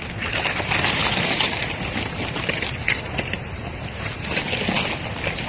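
Steady high-pitched drone of forest insects, with soft rustling of dry leaf litter and small clicks and scrapes as a mushroom is cut out of the ground with a knife; a brief cluster of rustles comes about five and a half seconds in.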